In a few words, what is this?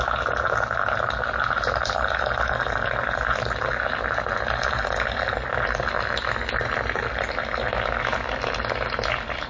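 water pouring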